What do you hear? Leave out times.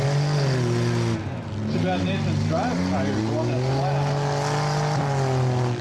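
Demolition derby compact cars' engines revving hard under load while pushing into each other, the pitch climbing and falling.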